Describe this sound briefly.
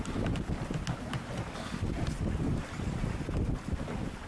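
Wind buffeting the microphone on an open boat, an irregular low rumble with no clear pitch, with choppy water slapping against a small aluminium hull.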